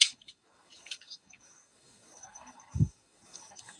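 A light square sheet of paper being folded corner to corner and creased: a brief rustle of paper just after the start, a faint crinkle about a second in, and a soft thump about three seconds in as the fold is pressed flat against the table.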